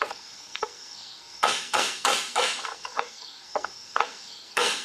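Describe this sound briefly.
Light hammer taps on a classic Pontiac GTO's metal drip rail molding, coming in quick runs of three or four with short pauses between, each tap sharp with a brief ringing tail. The taps work the molding's lip off the roof's drip rail so it rolls free.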